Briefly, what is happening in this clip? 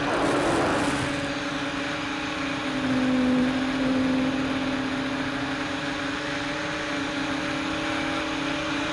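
Tricopter's electric motors and propellers whining steadily in flight, the pitch dipping briefly a few times as the throttle changes.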